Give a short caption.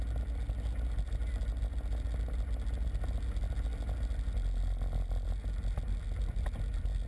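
ATV engine running while riding a dirt trail.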